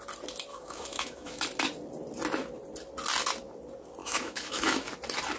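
Crispy roasted pork skin being bitten and chewed, a string of sharp, irregular crunches, one or two a second, that are loud close to the microphone.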